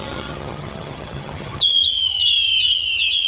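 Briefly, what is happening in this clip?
A cannon salute fires with a single loud bang.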